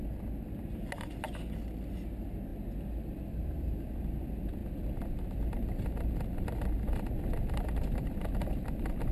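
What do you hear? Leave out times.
A vehicle driving slowly over a rough dirt trail, heard from inside the cab: a steady low rumble of engine and tyres, with a few sharp knocks and rattles.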